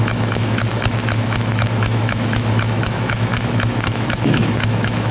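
Mechanical alarm clock ticking steadily, about four to five ticks a second, over a low steady hum.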